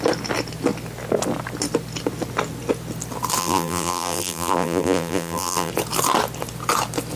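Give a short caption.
Crunching bites and chewing of deep-fried chicken drumsticks in crisp batter, picked up close to the mouth by a clip-on microphone. A steady run of crunches.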